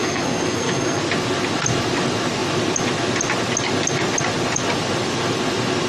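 Steady fan hum of the running Robotron R4201 computer installation, with about nine sharp, irregularly spaced clicks, most of them between one and a half and four and a half seconds in.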